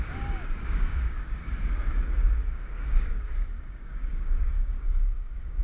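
Wind buffeting the camera's microphone with a strong, steady low rumble, over the hiss of skis sliding through snow during a fast downhill run; it starts suddenly.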